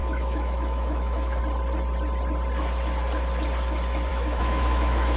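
Steady fish-room background: an aquarium air pump and filter humming, with water bubbling and trickling from the aeration. It is briefly a little louder about four and a half seconds in.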